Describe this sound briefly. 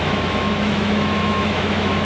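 Steady diesel engine drone from heavy track-work machinery.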